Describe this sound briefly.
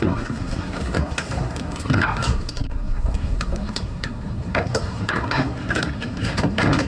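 Irregular metallic clicks, clinks and knocks as a new engine mount and its bolt are worked into place by hand under the car.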